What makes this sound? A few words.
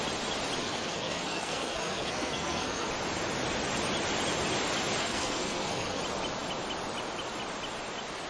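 water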